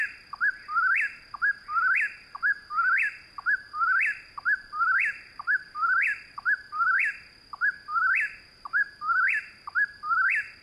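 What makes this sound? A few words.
whip-poor-will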